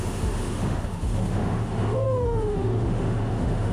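Gas burners of a York rooftop heating unit firing after ignition, a steady low roar. About two seconds in, a short tone slides downward for about a second.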